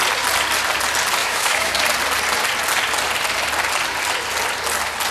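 Audience applauding steadily: many hands clapping together in a continuous, even spatter.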